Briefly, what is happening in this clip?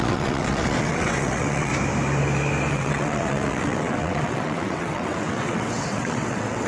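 Swollen floodwater of a river in spate rushing past the roadside, heard as a steady rush of water noise.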